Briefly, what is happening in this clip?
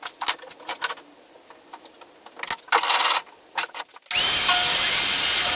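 Scattered knocks and clicks of wood parts being handled.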